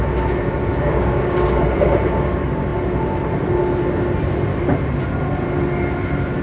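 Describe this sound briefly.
Cabin noise of a ScotRail Class 334 electric multiple unit under way: a steady rumble of wheels on rail with scattered clicks. There is also a steady whine of several pitched tones from the traction motors.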